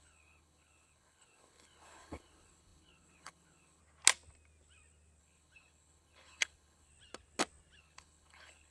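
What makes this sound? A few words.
air rifle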